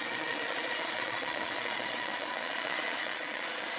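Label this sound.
electric train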